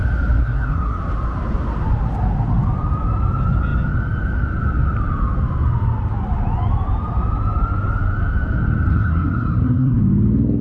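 Emergency vehicle siren wailing, sweeping slowly up and down in pitch about every four seconds, over a steady rumble of city traffic. A short rising tone cuts in near the end.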